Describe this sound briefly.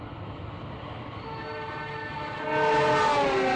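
Sancaka passenger train's diesel locomotive rumbling closer.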